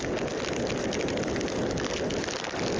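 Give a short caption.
Triumph Sprint ST 1050 inline three-cylinder engine running steadily at road speed under heavy wind rush over the microphone.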